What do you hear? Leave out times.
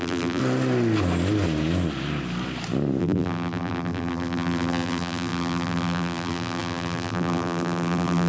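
Opel Corsa B race car's engine revving hard as it drives a tight course, the note climbing in long sweeps and falling away each time the driver shifts or lifts for a corner. Tyre hiss on wet tarmac rises under the engine in places.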